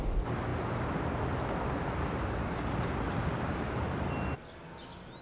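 Low rumble inside a light-rail car, which gives way after under a second to an even wash of city traffic noise. About four and a half seconds in it drops to a quieter street where a bird sings a couple of arching whistles.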